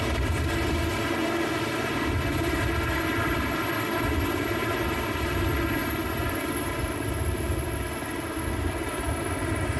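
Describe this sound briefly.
Sikorsky VH-3D Sea King presidential helicopter running its twin turbine engines and rotors.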